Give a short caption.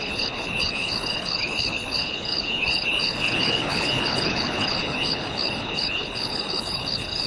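Night chorus of crickets.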